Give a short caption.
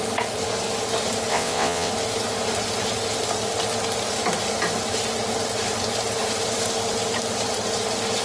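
Garlic and ginger frying in hot oil in a pan: a steady sizzling hiss with scattered sharp clicks, over a steady low hum.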